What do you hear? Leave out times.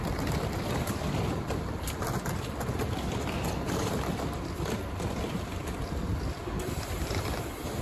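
Rolling suitcase wheels rattling over paving and footsteps of a group walking past, over a steady low rumble from an idling coach bus.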